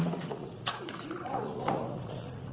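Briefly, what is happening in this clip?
Indistinct voices.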